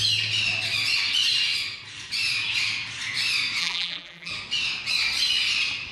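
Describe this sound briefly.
Lovebirds chattering with a nearly nonstop stream of shrill squawks and chirps.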